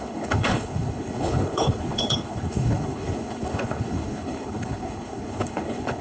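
A metal spoon clinking against a ceramic plate and a glass jar while pickle is spooned into the jar: one sharp clink about half a second in, then scattered lighter taps over a steady hiss.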